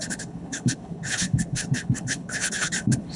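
A pen writing on paper, faintly: a quick run of short strokes as an equation is written out.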